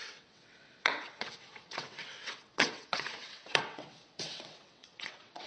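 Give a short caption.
Sculptamold being mixed with water and paint in a plastic bucket: irregular scrapes, taps and clinks of a small metal scoop against the bucket.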